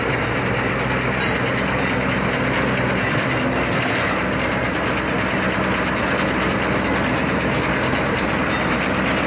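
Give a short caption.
Massey Ferguson 6028 compact tractor's engine running steadily under load as it drives a multi-crop harvester through the soil, with a continuous rattle from the harvester's digging mechanism.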